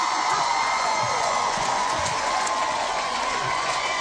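Concert audience cheering and screaming, a dense mass of high, held voices.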